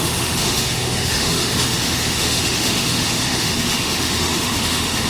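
Combine harvester running while it cuts and threshes rice. Its engine and machinery make a steady, loud drone.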